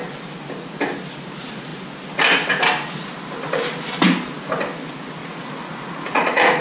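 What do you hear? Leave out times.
Irregular metal clanks and clinks, some ringing briefly, from steel tractor parts and hand tools knocking together as a stuck part on a Kubota compact tractor is worked loose.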